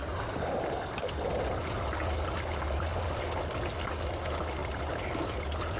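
Wooden spoon stirring thick simmering meat gravy in a pot on a gas stove: a steady wet bubbling and hiss, with about four sharp clicks as the spoon knocks the pot.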